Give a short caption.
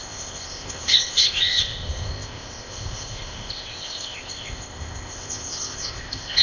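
Great kiskadee (bem-te-vi) calling in about five loud bursts of harsh, arched notes, with thinner high chirps between them.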